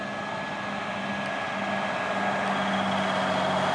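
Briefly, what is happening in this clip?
Fire truck approaching without its siren, its engine steadily growing louder as it nears.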